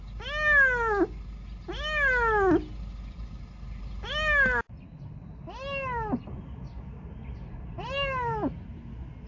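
A kitten trapped in a drain meowing five times, each cry rising and then falling in pitch: the distress calls of a kitten that cannot get out.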